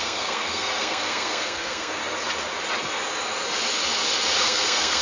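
Hand-held MAPP gas torch burning with a steady hiss, its flame played directly on a pipe-fitting spud to bring it up to silver-soldering heat; slightly louder near the end.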